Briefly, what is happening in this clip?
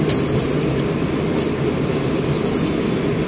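Pencil lead scratching on lined notebook paper in short, irregular sketching strokes, over a steady low background hum.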